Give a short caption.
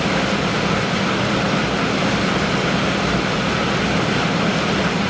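A coastal cargo ship's diesel engine running steadily as the ship manoeuvres in to berth: a continuous low drone with a faint steady hum and an even hiss over it.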